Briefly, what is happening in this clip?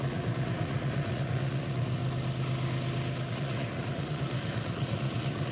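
Diesel freight locomotive engines running with a steady, unbroken drone.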